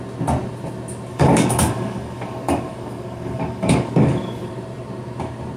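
Screwdriver clicking and scraping on the mounting screw of a GFI receptacle as it is screwed into its box over plastic outlet spacers: a handful of short knocks and clicks, the loudest cluster about a second in and another about three and a half seconds in.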